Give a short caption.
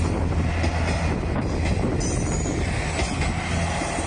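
A JR Kyushu diesel railcar passing loudly through a level crossing at close range, its engine humming and its wheels running on the rails.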